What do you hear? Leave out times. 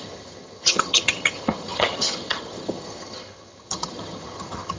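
Laptop keyboard typing: faint, irregular bursts of key clicks with short pauses between them.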